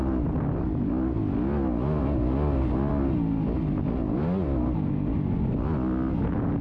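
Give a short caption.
Yamaha YZ250F dirt bike's four-stroke single-cylinder engine being ridden hard.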